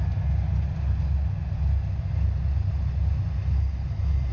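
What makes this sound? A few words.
freight train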